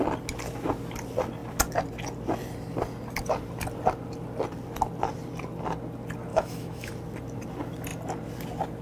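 A man chewing a mouthful of raw beef close to the microphone: wet chewing clicks and smacks, two or three a second, starting about half a second in and going on to near the end. A faint steady hum lies underneath.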